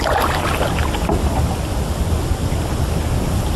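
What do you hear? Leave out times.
Canoe paddling on calm water: the paddle splashes and drips in short bursts, with a few sharp knocks of the paddle against the aluminum canoe, over a low steady rumble.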